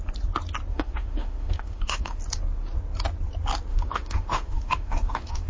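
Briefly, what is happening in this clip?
Close-up biting and chewing of a chocolate-and-nut coated ice cream bar, the crisp coating cracking and crunching in many quick, sharp crackles, over a steady low hum.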